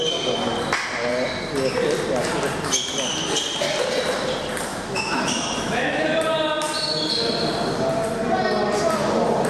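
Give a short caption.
Table tennis balls clicking off bats and tables and bouncing, in irregular strings of sharp, pinging clicks throughout, over a murmur of voices in a large, echoing hall.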